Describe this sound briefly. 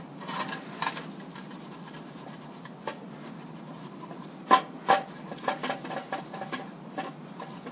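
Paintbrush scrubbing a steel bicycle cassette in a metal tray of petrol, with irregular clicks, scrapes and splashes as the sprockets and pliers knock against the tray.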